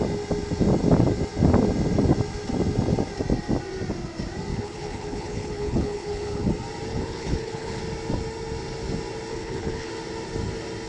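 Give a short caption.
Tractor engine running under load, driving a Schuitemaker Rapide self-loading forage wagon as it unloads grass: a steady droning hum.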